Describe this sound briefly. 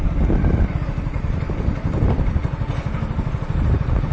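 Heavy machinery and vehicle engines running: a steady low rumble.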